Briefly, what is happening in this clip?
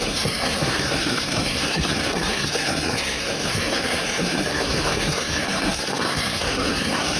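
A swarm of small battery-powered self-righting toy cars running together inside a cardboard box: a steady whir of many tiny motors and wheels on cardboard, with constant small rattles and knocks as the plastic cars bump into each other and the box walls.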